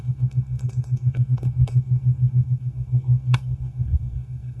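Two distant rice combine harvesters running: a steady, low, pulsing engine drone, with a few sharp clicks.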